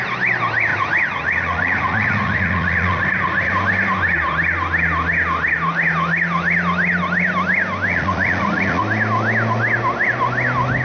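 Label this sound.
siren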